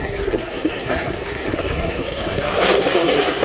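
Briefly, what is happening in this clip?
Wind buffeting the microphone over a steady wash of sea water.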